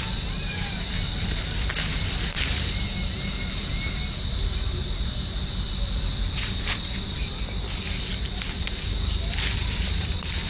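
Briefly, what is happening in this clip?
Hand-weeding grass out of a bed of chili seedlings: soft rustling of leaves and stems, with a few sharp clicks and snaps.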